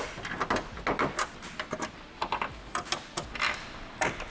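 Irregular sharp clicks and knocks as the original screws are started by hand through the carbon fiber rear diffuser into the car's underside, with the panel tapping as it is handled.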